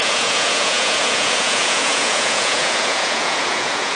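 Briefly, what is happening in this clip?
Hot-spring stream rushing over rocks, a steady loud rush of water.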